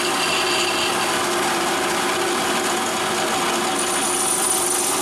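Bench grinder running steadily while an abrasive dressing stick is pressed against its spinning wheel, grinding the glaze off the wheel to clean it. A thin high whine joins the grinder's sound about four seconds in.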